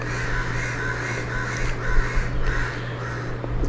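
A bird calling several times in the background, each call a short noisy cry repeated about every half second to a second, over a steady low hum.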